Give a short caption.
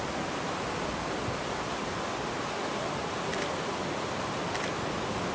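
Steady rush of water running down water slides and splashing into their run-out pools.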